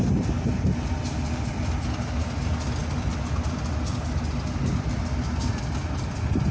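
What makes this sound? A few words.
diesel locomotive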